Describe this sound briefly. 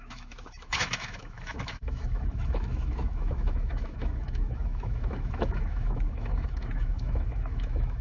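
Jeep Wrangler JK Rubicon driving along a rough dirt forest road, heard from inside the cab: a steady low rumble of engine and tyres with small knocks and rattles from the bumps.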